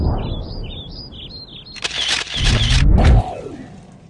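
Birds chirping in a run of short, falling notes, then a sports car's engine revs up and sweeps past about two seconds in, loudest just past the three-second mark before fading.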